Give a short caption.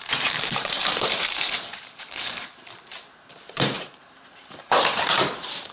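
Plastic wrapping and foil card packs crinkling and tearing as a trading-card hobby box is opened and its packs taken out and stacked, in several spells with a couple of sharp taps.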